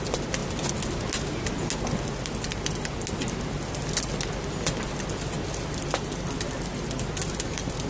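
Firewood burning in a metal fire pit, crackling with irregular sharp pops; the loudest pop comes about a second in, with further strong ones about one and a half seconds in and near the end.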